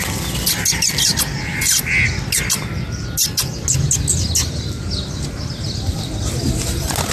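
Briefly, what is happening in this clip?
Birds chirping in short, sharp notes over a steady low rumble.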